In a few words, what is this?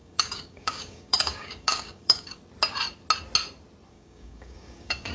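spoon and bowl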